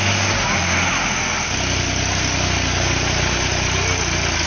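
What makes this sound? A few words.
tractor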